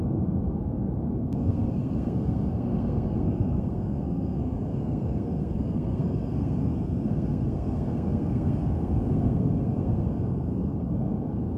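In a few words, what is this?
surf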